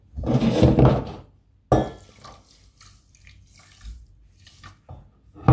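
Water poured from a small glass into a stainless steel saucepan of brown sugar. A sharp knock comes near the end.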